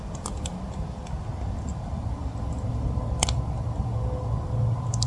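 Campfire crackling: a few sharp pops scattered over a low, steady rumble.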